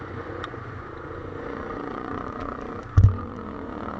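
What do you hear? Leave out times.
Motocross dirt bike engine being ridden hard, its pitch rising and falling again and again as the throttle opens and closes.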